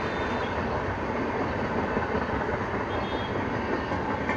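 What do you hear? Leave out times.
Coaches of an Indian Railways passenger train rolling past close by.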